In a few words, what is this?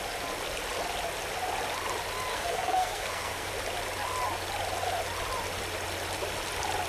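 river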